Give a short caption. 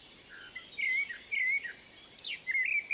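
Songbirds chirping and singing in short bursts of quick, high notes, with brief pauses between the phrases.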